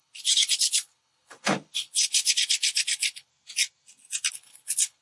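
Quick, rhythmic scraping strokes, about eight a second in short bursts, as caked-on sawdust and bar-oil grime is scraped off a chainsaw's bar-mounting area on the power head. A single knock a little under two seconds in.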